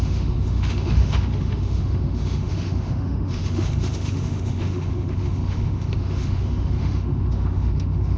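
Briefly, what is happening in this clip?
Steady low hum and rumble inside the passenger cabin of a stationary JR West 683 series electric train, with a few sharp knocks.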